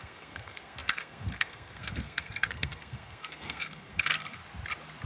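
Small toy cars being handled and knocked against each other: irregular clicks and clacks, with soft bumps against a fabric surface. The clicks are busiest a little past four seconds in.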